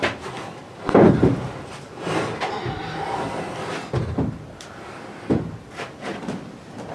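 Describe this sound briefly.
Large metal-framed window panels being shifted and set down against wooden boards: irregular knocks, bangs and scrapes.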